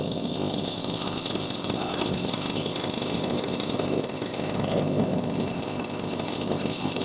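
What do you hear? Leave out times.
Radio-controlled twin-engined Mosquito scale model flying overhead, its motors and propellers giving a steady whine.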